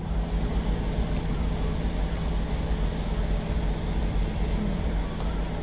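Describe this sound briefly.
Car engine idling steadily, heard from inside the cabin.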